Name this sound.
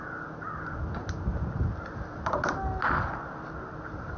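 rifle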